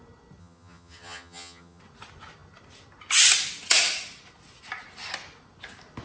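Cordless 18-gauge brad nailer fired twice, about half a second apart, about three seconds in: two loud, sharp shots. Lighter clicks and knocks follow as the tool is handled.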